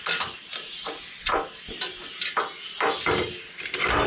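Irregular metal clicks and knocks as a bottle jack and steel fittings are handled and set into place in a homemade steel press frame, with a louder clatter about four seconds in.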